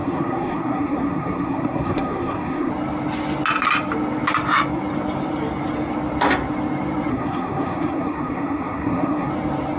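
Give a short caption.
Aluminium idli plates clinking as they are handled and greased by hand.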